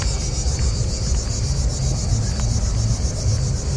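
A steady, high, pulsing insect chorus, with a low rumble underneath.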